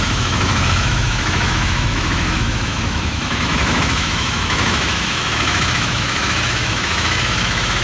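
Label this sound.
auto rickshaw engine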